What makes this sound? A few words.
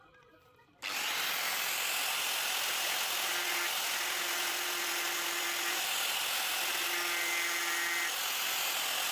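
angle grinder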